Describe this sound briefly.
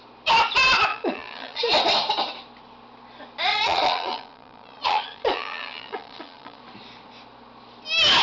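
A baby making forced throat-clearing, cough-like sounds in about five or six short bursts, a playful imitation of an adult clearing his throat rather than a real cough.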